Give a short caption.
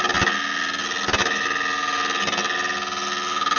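Bowl gouge cutting the outside of a natural-edge bowl blank spinning on a wood lathe.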